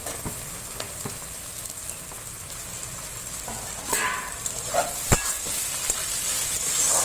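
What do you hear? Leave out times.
Potato batons and onions sizzling in hot mustard oil in a metal kadai, stirred with a flat metal spatula that scrapes and clinks against the pan.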